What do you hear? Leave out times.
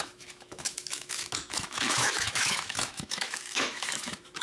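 Foil trading-card pack wrapper crinkling and tearing as it is handled and opened by hand, in irregular rustles and crackles that come and go.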